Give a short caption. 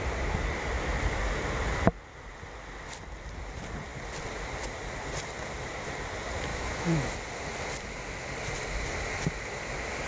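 Rushing water of a waterfall, a steady hiss that grows gradually louder.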